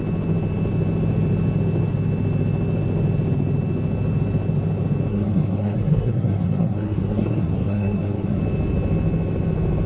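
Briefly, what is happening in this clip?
Cabin noise of a Robinson R66 helicopter's turbine engine and rotors running steadily, a heavy low drone with a thin high whine over it, as it comes in to land.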